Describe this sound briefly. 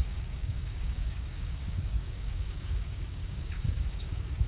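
Steady high-pitched chorus of insects.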